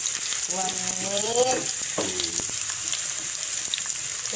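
Pork pieces sizzling steadily in hot cooking oil in a non-stick frying pan, stirred and turned with a silicone spatula.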